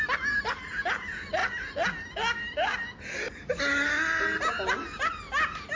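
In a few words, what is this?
laughter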